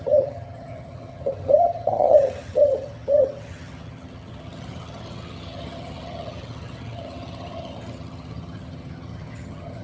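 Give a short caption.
A female spotted dove's coo series.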